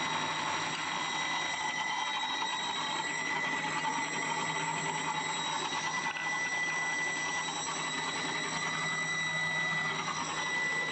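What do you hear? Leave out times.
Deuron electric blender running steadily with a constant high whine as it grinds green chutney of mint, coriander and lemon juice in its jar.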